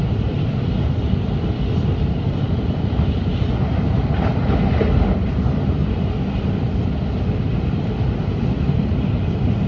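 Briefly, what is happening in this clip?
Cabin noise of an N700-series Shinkansen running at speed: a steady deep rumble under a rushing hiss.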